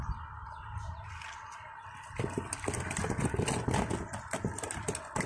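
Irregular close clicks and knocks of hands working fishing line and rod, starting about two seconds in and coming thick and fast, over a faint steady background.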